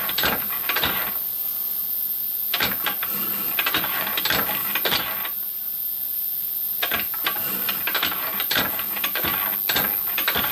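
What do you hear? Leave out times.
Keyway being cut by hand in a cast iron gear's bore on a lathe: the saddle is cranked back and forth so the slotting tool scrapes through the bore, a couple of thou per cut.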